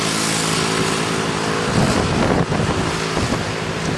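Wind buffeting the microphone in irregular gusts from about two seconds in, over a steady low hum.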